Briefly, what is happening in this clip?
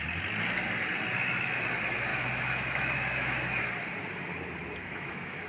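Small four-wheel farm tractor's diesel engine running under load while pulling a rotary tiller through a wet, muddy field.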